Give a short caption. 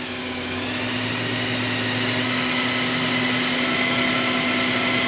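Engine on a run stand coming down off a rev.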